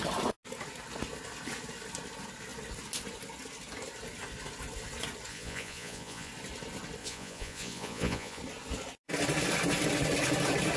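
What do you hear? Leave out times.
Water running and splashing, in two edited stretches: a quieter one.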